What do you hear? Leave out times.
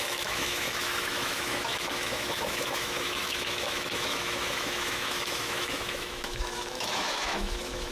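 Chunks of beef sizzling as they brown in a stainless steel skillet, stirred and scraped with a wooden spoon, with scattered light knocks of the spoon on the pan. The sizzle grows gradually quieter.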